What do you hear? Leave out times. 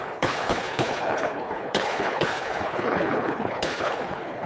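Fireworks and firecrackers going off, many sharp bangs and pops over a continuous crackle of explosions.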